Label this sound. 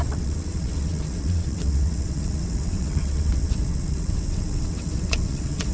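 metal clamp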